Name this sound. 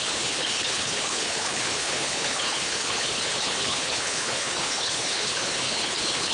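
flowing water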